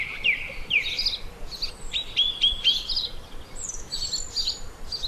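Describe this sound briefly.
Small birds chirping and singing continuously, in quick runs of short, falling chirps.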